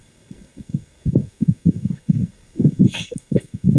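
Muffled, irregular low thumps of a hand knocking and rubbing against a device's microphone on a video call, about a dozen knocks starting about half a second in, with a brief scratchy rustle about three seconds in.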